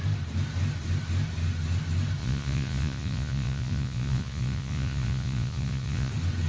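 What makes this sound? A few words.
car engine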